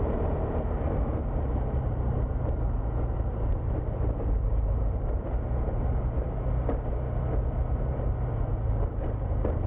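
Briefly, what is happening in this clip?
Honda Vario 160 scooter's single-cylinder engine running at cruising speed, under a steady rumble of wind and road noise.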